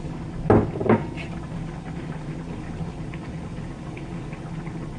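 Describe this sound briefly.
Tap water running and splashing in a kitchen sink, with dishes knocking together.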